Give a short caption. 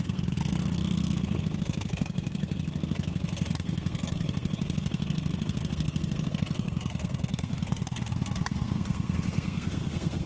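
Air-cooled V-twin cruiser motorcycle engine idling steadily.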